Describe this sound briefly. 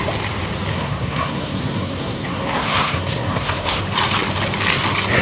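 A jet of water from a squirt gun hissing and splattering onto a dog and the grass.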